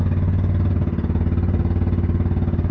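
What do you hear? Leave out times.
Small passenger motorboat's engine running steadily under way: a constant low drone, with the rush of water and wind over the hull.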